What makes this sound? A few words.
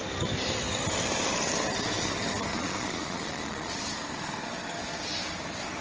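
moped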